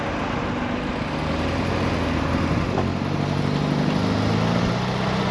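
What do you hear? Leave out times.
Car engine running under way, its pitch rising and falling as it accelerates and changes gear.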